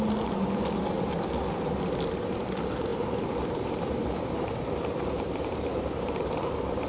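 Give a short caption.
Model Class 08 shunter running along the track, heard from on board: a steady whirring rumble of its motor and wheels on the rails.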